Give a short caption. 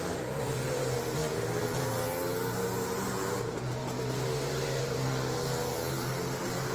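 Motorcycle engines running hard as riders circle the wooden wall of a well-of-death pit, the engine note wavering up and down as they go round. Loud and steady throughout.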